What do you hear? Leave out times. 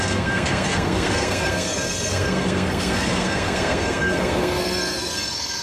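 Norfolk Southern mixed freight train's cars rolling past at a grade crossing: a steady loud rumble and clatter of steel wheels on rail. A high, steady squeal runs through most of it.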